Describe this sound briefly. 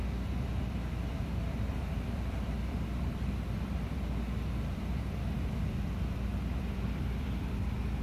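Drilling rig's hoisting machinery running with a steady low drone while drill pipe is pulled from the well.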